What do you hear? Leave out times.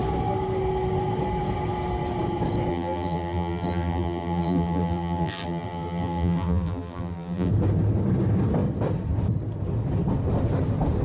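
Enshu Railway 2000 series electric train running, heard from the cab: a motor whine falls slowly in pitch as the train slows, over steady wheel-on-rail rumble.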